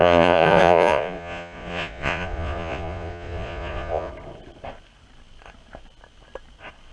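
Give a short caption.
Motorized ice auger running, heard from under the ice through the water.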